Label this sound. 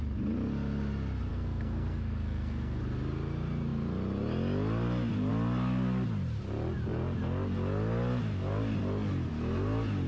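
ATV engine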